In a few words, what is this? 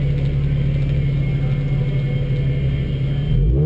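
car engine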